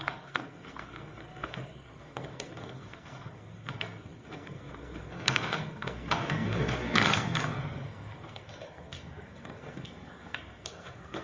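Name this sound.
wire handling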